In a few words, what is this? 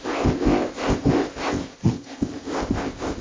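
cloth rubbing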